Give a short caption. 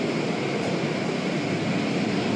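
Automatic car wash heard from inside the car: spinning cloth brushes scrubbing across the windows and water spraying onto the body, a steady wash of noise with a few faint ticks.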